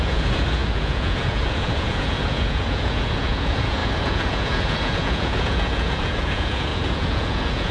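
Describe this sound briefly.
Train cars rolling past on the rails: a steady rumble and rattle of wheels on track, with faint thin squeal tones over it.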